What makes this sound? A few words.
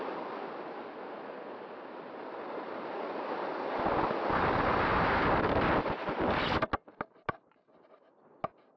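model rocket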